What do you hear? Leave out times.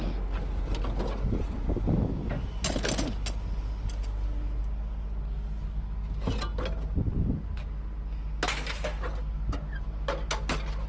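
An engine running steadily, its pitch shifting a couple of times, under repeated clanks and bangs of scrap metal being unloaded.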